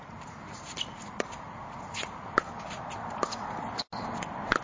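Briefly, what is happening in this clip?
Pickleball rally: paddles striking the hollow plastic ball in sharp pops, coming in quick, irregular succession.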